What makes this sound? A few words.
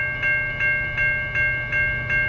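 crossing bell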